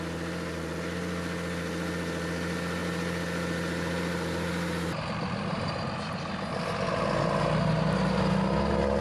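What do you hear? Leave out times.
John Deere 7720 tractor's six-cylinder diesel engine running under load while ploughing, a steady engine note.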